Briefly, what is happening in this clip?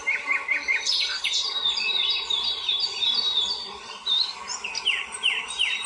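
Wild songbirds chirping and trilling, with many short, rapid high notes and runs of repeated notes coming and going, over a faint steady insect-like drone.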